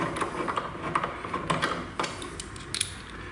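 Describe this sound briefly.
Light metallic clicks and rattles from Allen bolts and a hex key being handled and threaded into a scooter's front brake caliper.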